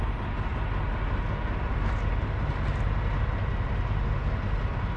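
Steady low rumble of an idling diesel truck engine.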